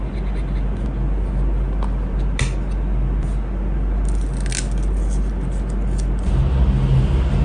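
Sharp plastic clicks from handling art supplies, including a small white plastic watercolour palette case: one sharp snap about a third of the way in, then a quick cluster of clicks around the middle. A steady low hum runs underneath.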